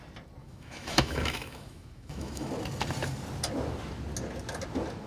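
Small metal clicks and scrapes of bolts being threaded by hand into the lower mounting brackets of a replacement truck grille. There is a sharp click just after the start and another about a second in, then a steady low rustle with scattered light clicks from about two seconds in.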